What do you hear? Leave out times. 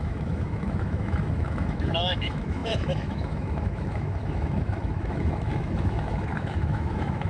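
Steady low road and engine rumble inside a car cabin moving at highway speed.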